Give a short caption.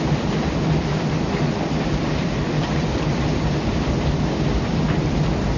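Rain falling steadily, a loud even hiss of downpour, with a steady low hum underneath.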